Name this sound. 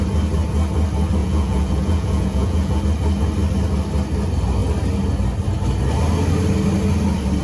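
car engine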